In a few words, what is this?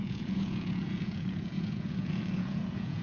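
racing engine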